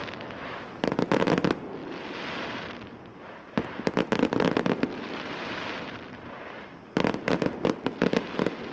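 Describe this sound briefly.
Fireworks grand-finale barrage.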